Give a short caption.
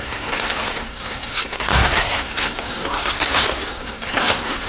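Footsteps through leaf litter and undergrowth on a rainforest floor, irregular crackles and rustles, with a steady high-pitched insect drone behind them.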